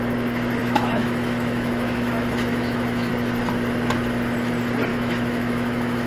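A few sharp pops of a tennis ball being struck or bouncing, the loudest about half a second in and another about three and a half seconds in, over a steady low hum.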